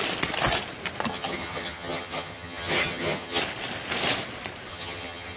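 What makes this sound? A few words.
brush rustling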